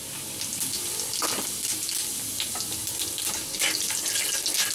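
Whole cumin seeds sizzling in hot oil in an iron kadai: a steady hiss with many short, sharp crackles as the seeds fry. They are stirred with a wooden spatula toward the end.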